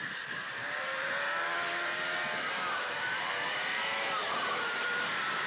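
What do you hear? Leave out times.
Arctic Cat Panther snowmobile's two-stroke engine running close by, its pitch rising and falling several times as the rider works the throttle.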